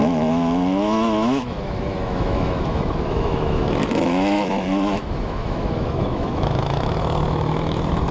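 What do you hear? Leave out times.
Suzuki RM125 two-stroke single-cylinder motocross engine revving hard under full throttle, its pitch climbing and dropping again and again as the rider accelerates, shifts and backs off for the turns.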